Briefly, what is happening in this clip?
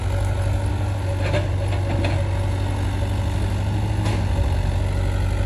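Hitachi Zaxis mini excavator's diesel engine running steadily while the machine digs out tree roots, with scattered sharp knocks and clanks from the bucket and roots.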